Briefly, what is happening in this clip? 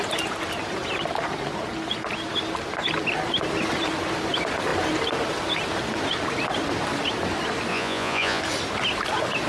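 A flock of ducklings peeping constantly in short, high chirps while they swim in a tub of water, with scattered sharp clicks and small splashes.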